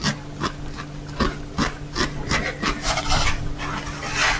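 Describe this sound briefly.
A felting needle stabbing repeatedly through wool fibres into a foam pad, attaching one felted piece to another.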